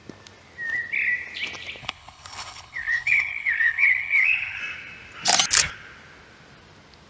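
Birds chirping in short, stepped calls. About two-thirds of the way through, an SLR camera's shutter fires: a loud, quick double click.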